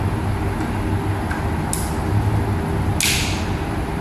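A micro FPV drone flying indoors. Its motors are faint at first over a low room hum with a few light clicks. Near the end a high-pitched whine and hiss from its small propellers swell up as it comes closer.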